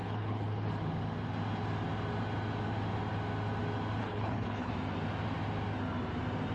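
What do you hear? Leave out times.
Farm tractor engine running steadily under load while pulling a Kuhn Knight side-discharge slinger manure spreader across a field.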